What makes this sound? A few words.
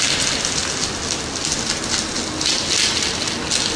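plastic box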